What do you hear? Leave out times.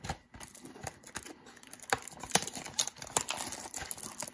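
Cellophane shrink wrap crinkling and crackling as fingers tear it open and peel it off a small cardboard trading-card box, in a dense, irregular run of small crackles.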